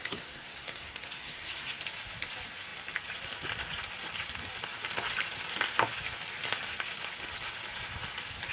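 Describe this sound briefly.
Batter-coated bitter gourd slices frying in hot oil in a frying pan: a steady crackling sizzle dotted with small pops.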